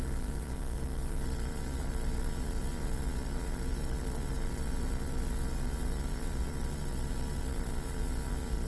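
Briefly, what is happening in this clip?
Steady electrical mains hum: a low drone with a ladder of higher steady tones above it, unchanging throughout.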